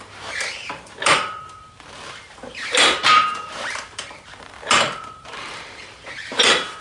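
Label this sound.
weight plates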